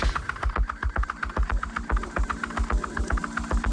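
Rapid, irregular clicking and tapping, several sharp clicks a second, over soft low thuds and a faint steady hum.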